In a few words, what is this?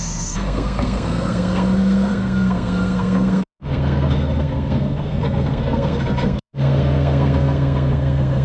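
bulldozer engine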